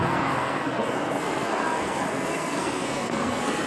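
Steady ice-rink noise: skate blades scraping and gliding on the ice, with a brief low thump just after the start.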